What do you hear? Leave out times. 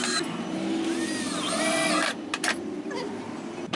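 Cordless drill driving screws into a wooden frame in short runs, the motor speeding up and slowing, with a couple of knocks.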